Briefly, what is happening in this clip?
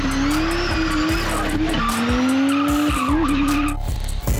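Lexus IS300 spinning donuts: the engine's pitch swings up and down as the throttle is worked, over the steady squeal of spinning rear tyres.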